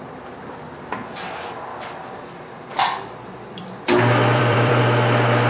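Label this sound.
lathe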